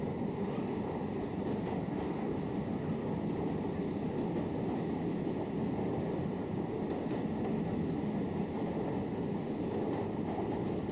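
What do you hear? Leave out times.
Express passenger train running fast, its wheels clattering on the rails, heard from the side of a coach.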